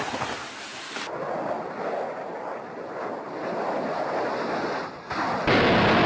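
Rumbling roar of a jet aircraft flying low and crashing. The sound changes abruptly twice between clips, and from about five and a half seconds in it is very loud and distorted.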